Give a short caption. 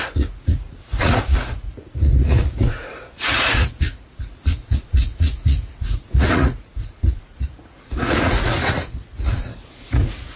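Small V-shaped wood-carving gouge cutting into wood by hand as the cuts are deepened. Short irregular cuts, ticks and light knocks.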